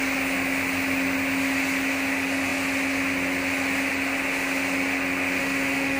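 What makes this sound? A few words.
solar inverter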